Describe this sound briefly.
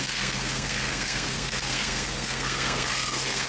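Steady rushing hiss of water from a fire hose, over the low hum of a fire engine running at its pump.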